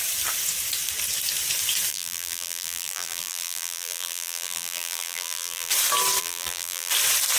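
Sliced onions sizzling and crackling in hot oil, just added to the pan to fry until light brown, with scattered light ticks. The sizzle grows a little louder about three seconds in.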